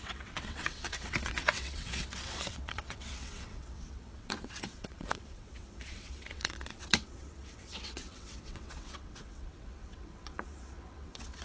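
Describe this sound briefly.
A CD's paper lyric booklet being handled and its pages turned: intermittent paper rustles and light clicks over a steady low hum.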